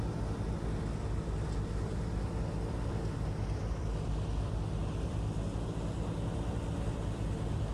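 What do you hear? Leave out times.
Al-Ghazi tractor engine running steadily, driving a thresher through its PTO shaft while mustard stalks are fed into the threshing drum.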